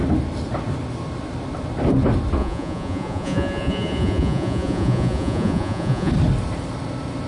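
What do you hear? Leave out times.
Fukuoka City Subway 2000-series train braking into a station, heard from inside the car.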